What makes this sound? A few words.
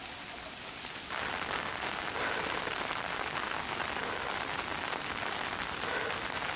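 rain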